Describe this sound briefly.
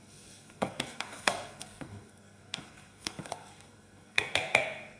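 A spoon knocking and scraping against a plastic tub and a mixing bowl while scooping soft butter: a string of light taps.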